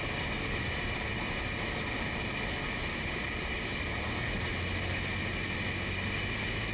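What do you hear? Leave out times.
A light single-engine airplane's piston engine and propeller droning steadily, heard from inside the cabin along with the rush of air over the airframe.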